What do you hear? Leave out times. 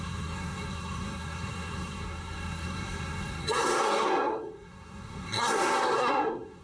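A handheld Impact air horn sounds a run of short, steady chord blasts.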